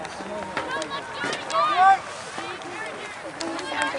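Voices calling out around a girls' soccer game, too distant or brief for words to be made out, with one loud, high shout about two seconds in.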